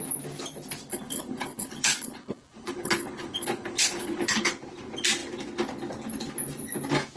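Die-cutting machine pressing a die-and-card sandwich through its rollers: a steady grinding run with high squeaks and a few sharp clacks.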